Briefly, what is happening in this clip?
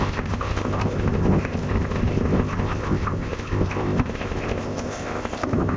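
Wind rushing over the microphone of a mountain bike ridden fast downhill on an Ibis Mojo HD4. Tyre noise runs underneath, with scattered clicks and rattles from the bike on the rough trail.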